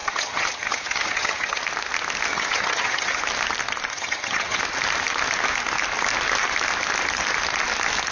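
Audience applauding: many hands clapping together, growing a little louder after the first second.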